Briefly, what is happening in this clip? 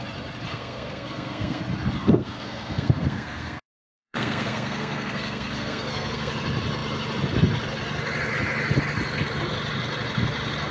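An engine idling steadily in the background, with a few scattered knocks and scrapes from handling a truck tyre and its inner tube.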